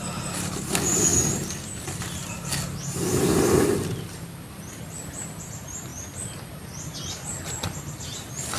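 Small birds chirping with quick, high, falling calls, thickest in the second half. Under them come low rushing puffs of air from blowing on a smoky wood fire. A sharp click sounds near the end.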